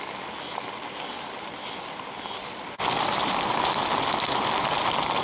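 A pot of pasta boiling hard on a small gas canister stove: a steady hissing, bubbling rush that comes in suddenly about three seconds in. Before that, a quieter, even outdoor background.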